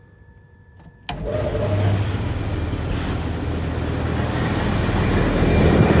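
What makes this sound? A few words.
exhaust fan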